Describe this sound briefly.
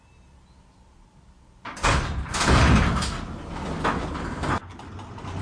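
Garage door being opened.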